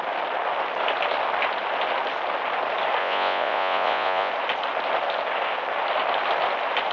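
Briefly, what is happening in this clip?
Steady rain falling, with scattered drop ticks, heard through an old mono film soundtrack whose sound stops short of the highest frequencies.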